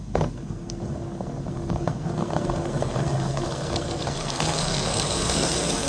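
Hornby OO gauge Class 121 DMU model running on its track. The motor gives a steady hum and faint whine, and the wheels rattle over the rails, growing louder as the railcar comes past close by. A sharp click sounds just after the start.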